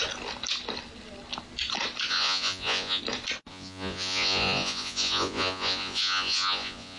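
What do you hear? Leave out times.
Close-miked biting and chewing of a chili-coated shrimp, with many sharp, irregular crunches and clicks as the shell is bitten.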